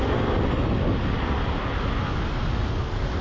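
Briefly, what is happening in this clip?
Heavy wind buffeting the microphone of a camera moving fast downhill, over a steady road rumble from wheels rolling on asphalt.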